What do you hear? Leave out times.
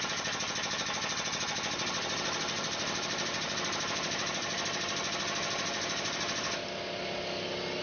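Air motor of an air-over-hydraulic bottle jack pumping.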